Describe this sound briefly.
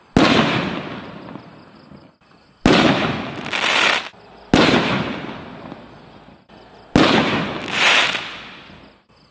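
Brothers Fireworks Grand Jury 5-inch canister artillery shells (1-3/4 in.) going off one after another.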